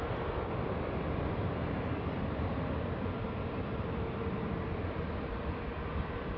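Jet airliner engines heard from the airfield edge: a steady, even rush of engine noise with a faint hum running through it.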